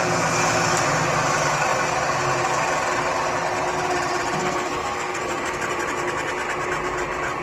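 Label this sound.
machine tool motor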